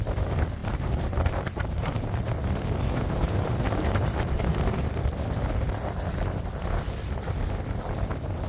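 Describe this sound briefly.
Strong wind buffeting the microphone, a loud, steady low rumble.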